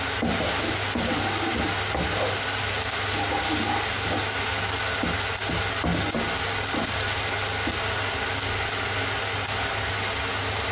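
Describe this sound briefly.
Food frying in a pan with a steady sizzle.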